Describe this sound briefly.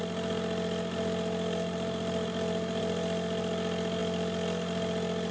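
Wabeco F1200 milling machine running as its insert face-milling cutter machines a casting, a steady motor-and-spindle hum.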